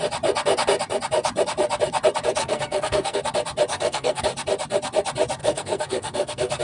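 Outro sound track under the subscribe end screen: a steady, rapid scratchy pulsing, about six beats a second, like a looped shaker rhythm.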